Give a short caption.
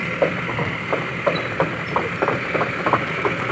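Kobelco SK200-8 crawler excavator travelling on its steel tracks over asphalt: a steady diesel engine note under a constant stream of irregular clanks and creaks from the track links.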